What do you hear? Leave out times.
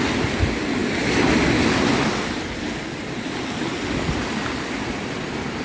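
Small Mediterranean Sea waves washing onto a sandy beach and around rocks.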